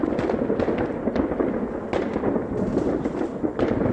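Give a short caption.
Many fireworks going off at once: a continuous din of bangs and crackling.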